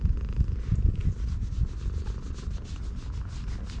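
A hand rubbing and scratching a cat's fur right against the microphone, a rustling rasp that turns into quick, regular scratching strokes, several a second, from about one and a half seconds in. Under it runs a low rumble of the cat purring.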